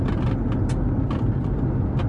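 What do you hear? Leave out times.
Steady low rumble of a car heard from inside its cabin.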